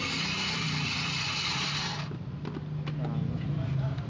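Electric ice shaver grinding a block of ice into a bowl: a loud, steady rasp that cuts off suddenly a little over two seconds in, over a steady low hum. A few light clicks follow as the bowl is handled.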